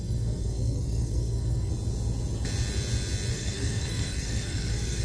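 Steady low rumble with a faint hiss inside a car cabin; the hiss grows a little louder about two and a half seconds in.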